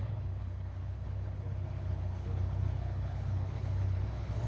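Ferrari FF's V12 engine idling with a steady, deep, low-pitched hum.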